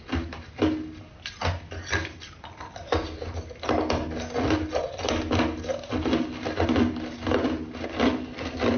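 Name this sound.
ice chewing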